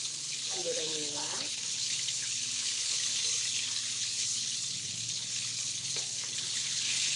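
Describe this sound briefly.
Fish frying in hot oil in a wok: a steady sizzle.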